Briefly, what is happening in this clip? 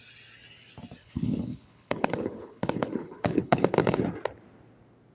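Fireworks display.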